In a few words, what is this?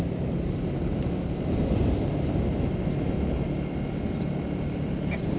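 vehicle ride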